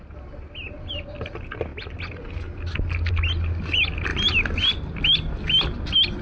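Ducklings peeping: a run of short, high peeps, faint at first and growing louder and more frequent from about two and a half seconds in, about two a second at the loudest.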